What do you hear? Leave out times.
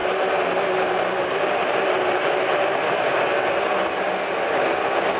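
Several motorcycles' engines running together as the bikes circle inside a steel-mesh globe of death.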